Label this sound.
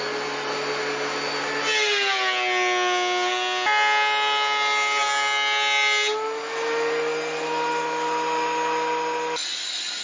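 table saw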